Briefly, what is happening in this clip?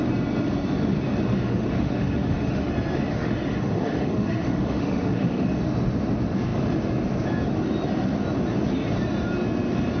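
Steady low rumble heard from inside a moving car on a snow-covered road: engine and tyre noise.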